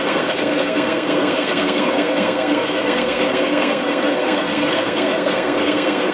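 A motor-driven kinetic sculpture built into a backlit lightbox, running with a steady mechanical hum and whir.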